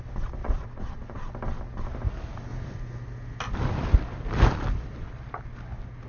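Soft scratchy rubbing and light taps of a paintbrush working oil paint on canvas, with a sharp click about three and a half seconds in and a louder rustle about a second later, over a low steady hum.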